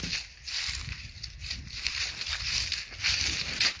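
Footsteps in dry fallen leaves: uneven crunching and rustling with a few sharp crackles.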